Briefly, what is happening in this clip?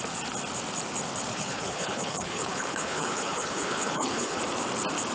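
Insects chirring in a steady, rapidly pulsing high-pitched trill over outdoor ambience.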